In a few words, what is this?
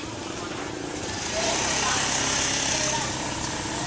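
motorcycle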